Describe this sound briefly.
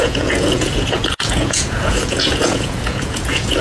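Close-miked eating: wet chewing, mouth smacks and roasted meat being torn from the bone, a steady run of small sharp clicks and crackles.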